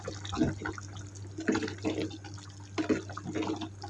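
Thick coconut chicken curry bubbling at a boil in a clay pot, with irregular soft plops and blips, while a steel ladle stirs through it and lifts the chicken pieces.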